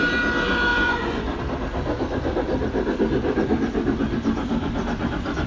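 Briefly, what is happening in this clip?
Large-scale (F-scale) model steam locomotive running on garden track.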